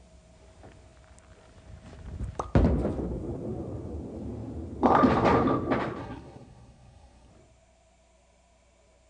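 A bowling ball lands on the wooden lane with a sharp thud a little over two seconds in and rolls with a steady rumble for a couple of seconds, then hits the pins with a loud clattering crash that dies away over about two seconds.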